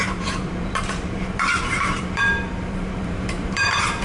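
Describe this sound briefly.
Spoon clinking and scraping against a glass mixing bowl and a small container while pumpkin puree is scooped into the bowl: a series of short knocks, a couple of which ring briefly.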